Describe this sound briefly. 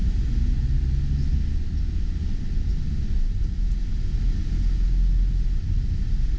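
Car driving slowly through town, heard from inside the cabin: a steady, loud low rumble of engine and road noise.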